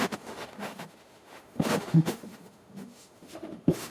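Irregular bumps and rustling from a hand-held camera being jostled and rubbed while its holder moves in a swinging hammock. The loudest burst comes about two seconds in.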